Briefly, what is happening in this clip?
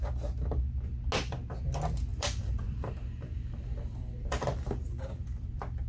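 Plastic snap clips of a Toshiba LX835 all-in-one's rear cover popping loose as the cover is pried apart with a plastic pry tool. Several sharp clicks.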